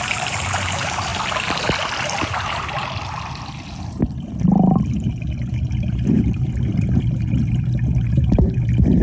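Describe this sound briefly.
Water pattering down from a perforated pipe onto a koi pond's surface.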